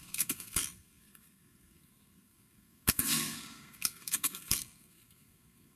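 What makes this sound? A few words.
air rifle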